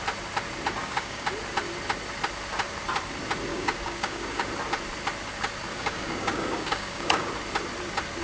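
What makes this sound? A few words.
ticking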